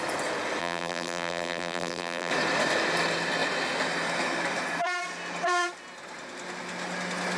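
British Rail Class 307 electric multiple unit passing close by, a steady rush of running noise with a low steady hum. About five and a half seconds in, the sound breaks up briefly and drops away, then builds back up.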